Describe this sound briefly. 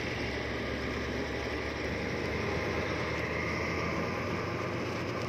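Diesel engine of a heavy earthmoving machine running steadily under load, getting a little louder a couple of times.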